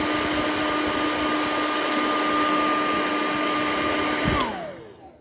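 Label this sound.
hair dryer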